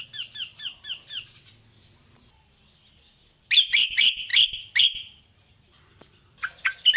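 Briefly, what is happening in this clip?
Yellow-vented bulbuls (trucukan) calling and singing: short sharp notes and quick chattering, warbling phrases, in several separate bursts with abrupt breaks between them.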